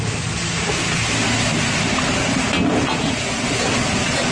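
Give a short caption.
Food sizzling and hissing as it is stir-fried in a wok over a high flame.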